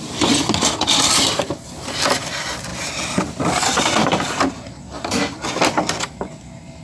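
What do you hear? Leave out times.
Thin plastic packaging tray rustling and crinkling as a toy foam-dart blaster is handled and pulled from it, in irregular bursts with sharp clicks and knocks of hard plastic.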